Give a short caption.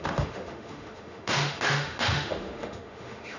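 Boxing gloves landing punches: a single sharp thud.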